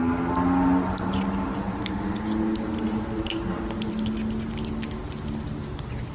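Marble Bengal kitten chewing and biting a slice of cucumber, with scattered small crisp crunches. A steady low hum runs underneath and fades out near the end.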